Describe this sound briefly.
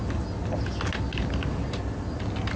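Computer keyboard typing: scattered, uneven keystroke clicks as a short phrase is typed, over a low steady hum.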